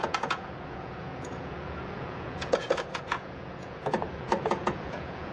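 Open-end wrench clicking against a steel brake-line flare nut at the master cylinder, in three short clusters of sharp metal clicks, as the fitting is cracked to bleed air from the line.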